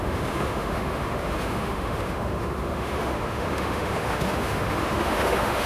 Siziwan, Gushan District, Kaohsiung - the waves
Sound of the waves, Beach
Zoom H2n MS+XY
Kaohsiung City, Taiwan, 22 November 2016